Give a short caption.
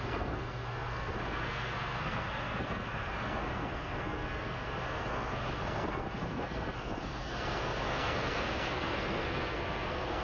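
Truck engine running with road noise, heard from inside the cab of the moving truck, with wind on the microphone. A steady drone with no breaks.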